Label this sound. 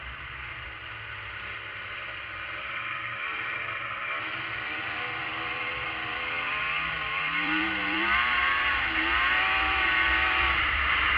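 snowmobile engine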